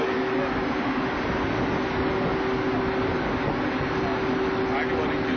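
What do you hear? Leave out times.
Loud, steady running noise of shipboard machinery in an engine-room space: a constant two-note hum under a dense rushing wash, unchanging throughout.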